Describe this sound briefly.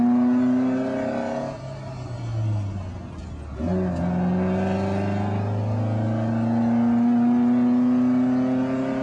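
Alfa Romeo Spider's four-cylinder twin-cam engine racing under load, heard from inside the cockpit.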